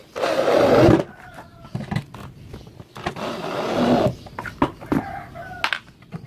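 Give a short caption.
Electric drill-driver driving screws into the back cover of a subwoofer box: several bursts of motor whine that rise and fall in pitch, with clicks and knocks from handling the screws and panel between them.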